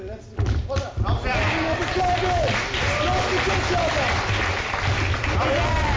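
Arena crowd at a cage fight shouting and cheering, swelling about a second in and staying loud, after a couple of thuds near the start.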